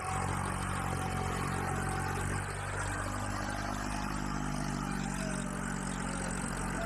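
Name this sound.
engine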